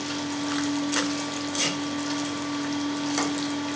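Boiling water poured in a steady stream from a ceramic teapot onto strips of pork fatback in a metal colander, scalding them. A spoon clinks lightly against the colander a few times, and a faint steady hum runs underneath.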